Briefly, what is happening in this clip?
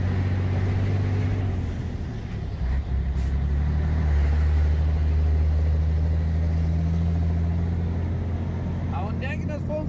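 Scania 113H truck's 11-litre straight-six diesel engine running under way, heard from inside the cab as a loud steady drone.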